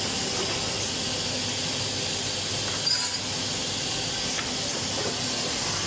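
Steady hiss and hum of an automatic double-end cut-off and drilling woodworking machine running. A short sharp burst of noise comes about three seconds in, and a faint click comes about four and a half seconds in.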